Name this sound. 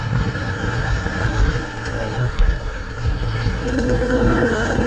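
dirt bike engine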